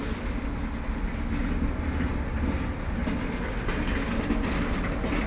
The woman in charge of pulling carts clean sweep, The Bund (Wai Tan), The pedestrian, Traffic Sound, Binaural recording, Zoom H6+ Soundman OKM II
Huangpu, Shanghai, China, 25 November 2013